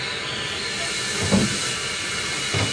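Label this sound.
steam locomotive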